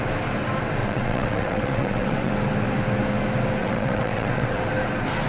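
Steady hum and rumble of an underground metro platform with a train in the station, a constant drone under the noise of a moving crowd. A hiss starts near the end.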